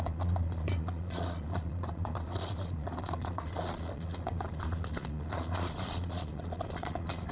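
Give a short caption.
Scissors snipping through a sheet of paper, a long irregular run of short cuts with paper rustling, over a steady low hum.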